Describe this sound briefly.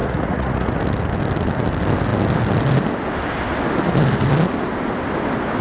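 Rushing airflow over the onboard camera's microphone on a Firstar 2000 V2 FPV glider in flight, a steady loud noise.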